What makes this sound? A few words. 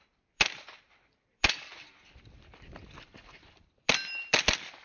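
gunfire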